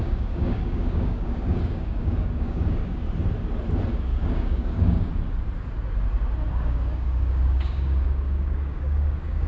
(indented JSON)
{
  "title": "erkrath, kleine trommelgruppe, taxifahrer karneval - erkrath, kreuz strasse, karneval",
  "date": "2008-04-18 13:39:00",
  "description": "kleine trommelgruppe, taxifahrer karneval\nproject: :resonanzen - neanderland soundmap nrw: social ambiences/ listen to the people - in & outdoor nearfield recordings",
  "latitude": "51.22",
  "longitude": "6.91",
  "altitude": "57",
  "timezone": "Europe/Berlin"
}